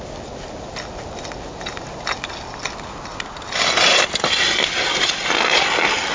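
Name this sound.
ice auger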